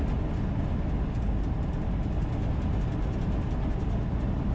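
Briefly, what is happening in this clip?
Semi-truck at highway cruising speed, heard inside the cab: a steady low engine drone mixed with tyre and road noise, with a faint steady whine above it.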